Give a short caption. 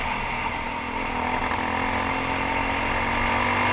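Suzuki DR-Z400's single-cylinder four-stroke engine running under way.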